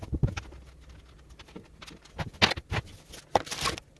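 Light metallic clicks and taps of cable lugs and a nut being fastened onto a battery's terminal post, with a few louder clicks in the second half.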